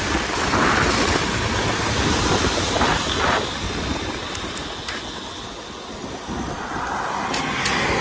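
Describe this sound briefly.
Wind rushing over the microphone and the KTM Duke 250's single-cylinder engine running while the bike is ridden on the highway.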